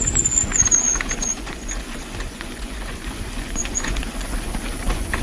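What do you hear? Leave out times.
Bicycle ride over a rough track.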